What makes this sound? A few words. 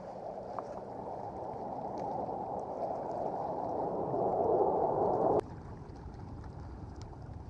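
water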